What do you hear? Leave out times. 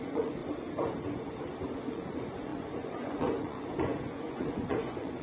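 Indian Railways express passenger coach rolling along, heard from on board.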